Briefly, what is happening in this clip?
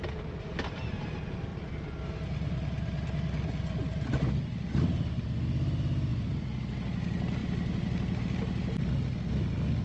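Harley-Davidson Road Glide's V-twin engine running steadily under way, with wind rush, heard from the rider's seat.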